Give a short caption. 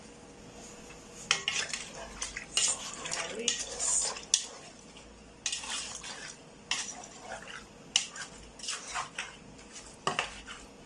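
Wooden spoon stirring meat in a large pot, with scattered knocks and clinks of spoon and cookware.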